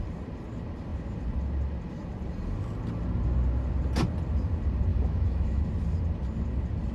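Low, steady rumble of a car heard from inside the cabin, growing somewhat louder in the middle, with one sharp click about three and a half seconds in.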